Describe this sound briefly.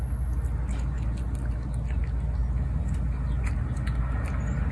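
A cat eating from a plate, chewing and crunching dry food in scattered small clicks, over a steady low background rumble.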